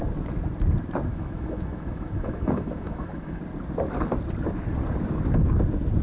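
Wind buffeting the microphone over the wash of sea water around a small inflatable boat, with scattered short clicks and knocks of a fishing rod and squid jig being handled.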